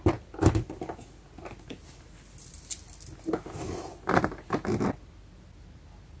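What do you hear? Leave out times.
Cardboard toy box being handled and turned in the hands.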